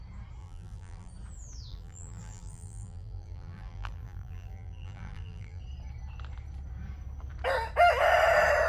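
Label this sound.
rooster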